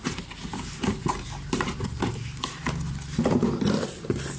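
Cardboard box with plastic wrapping being handled and turned over on a wooden floor: irregular taps, knocks and crinkles.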